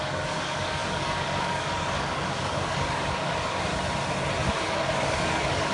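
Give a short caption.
Large tractor's diesel engine running under load as it pulls a plough across the field, with a steady high whine over the engine note. It grows gradually louder as the tractor approaches.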